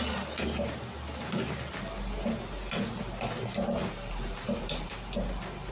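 Scattered light clicks and knocks of a kitchen utensil against a frying pot as fried chin chin pieces are scooped out of the oil.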